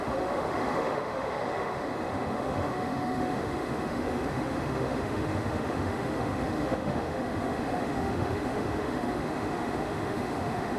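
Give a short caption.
Resistor-controlled Nishitetsu 5000 series electric train running at speed, heard from inside the car: a steady whine from the traction motors and gears over the rumble of the wheels on the rails.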